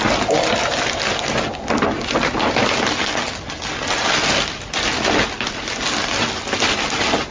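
Plastic bags rustling and crinkling in irregular bursts as a hoodie in a clear poly bag is handled and pulled out of a white plastic shopping bag.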